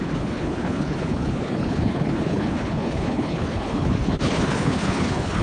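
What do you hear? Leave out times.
Steady rush of ocean surf breaking on a beach, with wind noise on the microphone.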